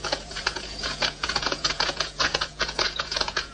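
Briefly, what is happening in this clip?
Flatbed film editing table running footage: a fast, irregular clatter of crisp clicks over a steady motor hum.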